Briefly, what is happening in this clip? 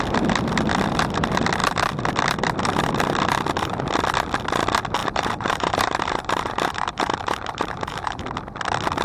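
Steady rushing wind and rolling noise picked up by a camera on a moving bicycle, dense and unbroken with constant small rattles and buffets.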